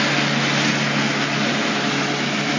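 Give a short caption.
eXmark Metro 48 walk-behind commercial mower running steadily at mowing speed while cutting grass, its engine holding an even note throughout.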